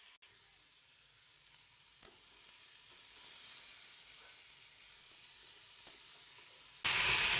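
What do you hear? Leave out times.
Diced potatoes frying in hot oil in a metal kadai: a faint, steady sizzle with the odd light scrape of the metal spatula.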